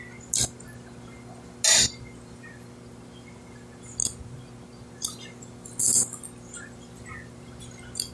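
Close-miked eating sounds: about six short, sharp crunches and mouth clicks a second or two apart, the loudest about one and a half seconds in, as breaded fried fish is chewed and picked apart by hand.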